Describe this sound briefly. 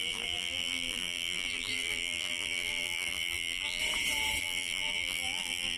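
Night insects' chorus.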